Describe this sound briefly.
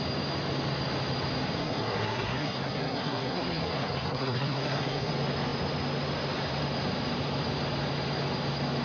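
English Electric 16-cylinder diesel engine of a Class 40 locomotive running, heard from inside the driver's cab as a loud, steady drone.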